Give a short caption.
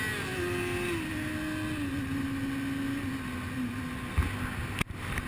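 Small motorcycle engine running at highway speed under a haze of wind noise; its note holds steady.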